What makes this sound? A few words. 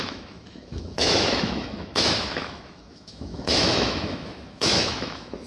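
fireworks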